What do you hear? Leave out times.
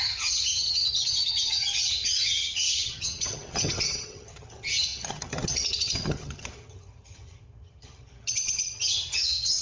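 Caged albino parrots chattering shrilly in long bursts of rapid calls.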